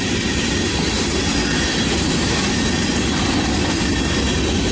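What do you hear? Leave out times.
Freight cars of a long train rolling past on steel wheels: a steady, low rail noise that holds at one level.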